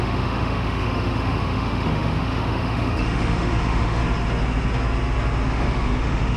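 Steady low machine rumble of a mobile boat lift running as it lowers a cruiser in its slings. About three seconds in, the sound turns duller and heavier in the bass.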